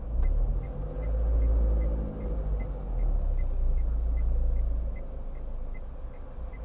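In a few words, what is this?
turn signal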